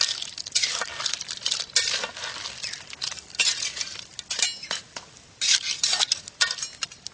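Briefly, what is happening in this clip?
A metal spatula stirring and scraping a pile of crabs and clams in an aluminium wok, the shells clattering and clinking against each other and the pan.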